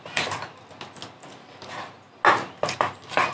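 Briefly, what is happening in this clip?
Metal spoon stirring thick semolina (suji) batter in a stainless steel bowl: irregular clinks and scrapes of the spoon against the bowl, some of them briefly ringing.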